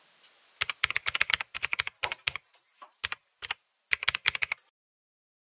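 Computer keyboard typing: a quick, irregular run of key clicks for about four seconds that cuts off suddenly.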